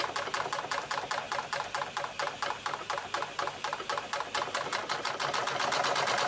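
Wilesco D32 model steam engine running on live steam, its exhaust beating rapidly and evenly. The beat quickens and about five and a half seconds in blurs into a steady, louder rush.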